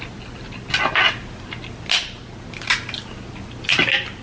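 Snow crab leg shells cracked and snapped apart by hand: several sharp cracks about a second apart, the loudest about two seconds in.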